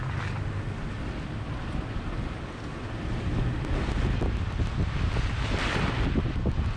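Rain falling with wind buffeting the microphone, a steady rushing noise over a rumbling low end that gets louder about halfway through.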